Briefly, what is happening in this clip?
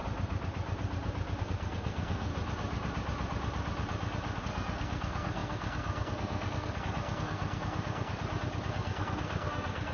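Công nông farm truck's single-cylinder diesel engine chugging steadily with a fast, even knock as the sand-laden truck drives along.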